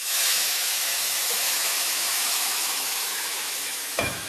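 Hot sugar syrup poured into semolina roasting in ghee, hitting the hot pan with a loud steam hiss that starts suddenly and slowly fades. A short clink about four seconds in.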